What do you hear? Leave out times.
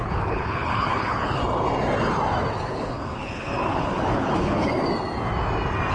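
Porsche 99X Electric Formula E car's electric drivetrain whining over tyre and wind noise, its pitch sweeping up under acceleration and down as it slows, again and again. The sound breaks off and jumps abruptly several times.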